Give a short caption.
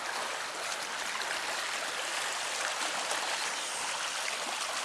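Splashing water from a swimmer doing backstroke, her arm strokes and kicks making a steady wash with small irregular splashes.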